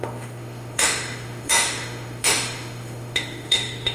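A ceramic bowl knocked against the rim of a stand mixer's stainless steel bowl to shake the last of the flour out: three sharp, ringing knocks about three-quarters of a second apart, then two lighter ones and a quick flurry of taps near the end.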